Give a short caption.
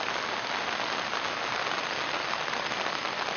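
A fire engine's siren holds its wailing tone.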